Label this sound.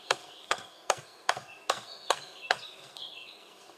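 axe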